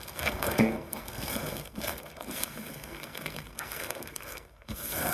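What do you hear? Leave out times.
Plastic mailer bag crinkling and rustling as gloved hands handle and flatten it.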